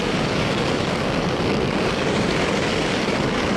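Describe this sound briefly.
Steady wind rush over the microphone mixed with motorcycle engine and road noise while riding at speed.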